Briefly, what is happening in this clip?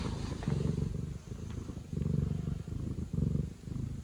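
Ragamuffin cat purring close up, a low steady purr that swells and fades in short pulses.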